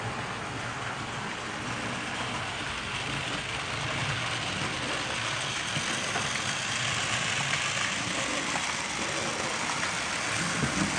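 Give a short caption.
Model railway train running steadily along the track, a continuous rolling and motor noise that swells a little in places.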